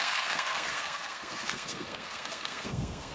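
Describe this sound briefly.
Cyrusher Ranger fat-tyre e-bike riding through long grass on a rough field-edge track: a steady rustling swish of grass brushing the tyres and bike, broken by many small clicks and knocks from the bumpy ground.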